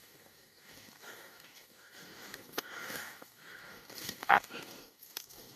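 Footsteps and rustling on an outdoor dirt path as a person walks, with a few sharp clicks among them.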